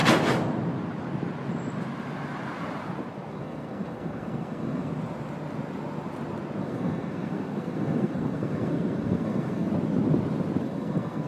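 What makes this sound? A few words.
road traffic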